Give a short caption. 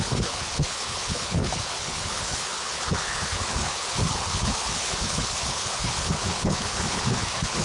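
An Arabian horse's hooves thudding dully and unevenly on a sand arena surface as it is ridden. Leaves rustle in the wind behind.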